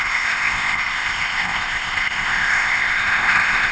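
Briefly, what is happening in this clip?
Kite-pulled ride over crusty snow on lake ice: a steady scraping hiss from the skis or board on the snow, with wind rumbling on the camera's microphone and a few short knocks over bumps.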